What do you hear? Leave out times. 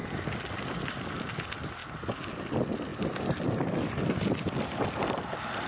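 Wind rushing over the microphone while cycling along a highway, a steady noisy roar that swells a few times.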